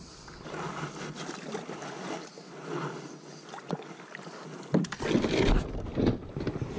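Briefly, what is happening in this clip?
Kayak paddle strokes and water sloshing as a Bonafide SS107 fishing kayak is paddled in to the bank, with a few sharp knocks.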